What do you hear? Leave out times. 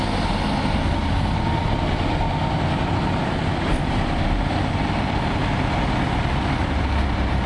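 Sutphen aerial ladder truck's diesel engine running steadily while the aerial ladder is in use.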